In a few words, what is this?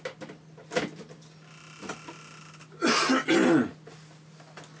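cough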